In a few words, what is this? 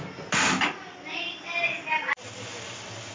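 frying food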